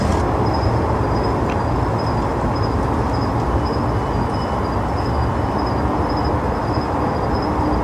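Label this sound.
ambient noise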